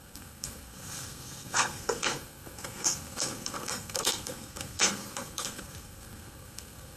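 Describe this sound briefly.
Irregular sharp plastic clicks and taps as rubber bands are worked off the pegs of a plastic rubber-band loom with a hook.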